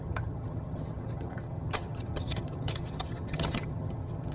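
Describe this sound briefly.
Hard plastic Apple EarPods case being handled and turned over in the hands: scattered sharp clicks and taps.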